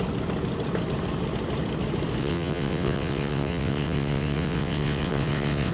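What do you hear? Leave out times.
Steady, loud roar of a B-52 Stratofortress's jet engines, with a deep rumble underneath.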